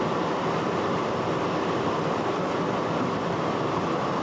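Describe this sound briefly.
Cabin noise of a 2018 Audi S6 Avant's 4.0 twin-turbo V8 cruising flat out at around 250–260 km/h: a loud, steady rush of wind and tyre noise over the engine's drone at about 4,000–5,000 rpm.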